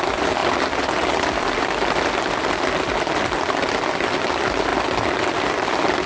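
Heavy rain falling steadily, a dense patter of drops, heard from inside a fishing bivvy.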